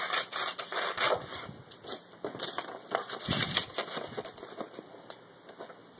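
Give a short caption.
Scissors snipping through folded computer paper in a quick run of crisp cuts.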